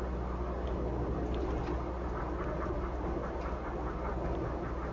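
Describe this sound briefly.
Engine and tyre noise of a moving car heard from inside the cabin.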